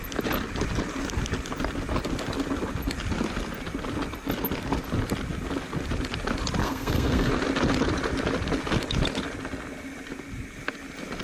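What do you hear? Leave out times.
Commencal Meta Trail 29 mountain bike descending a very rocky trail: tyres crunching over rocks and loose stones, with a constant rattle and frequent sharp knocks from the bike as it hits rocks and drops.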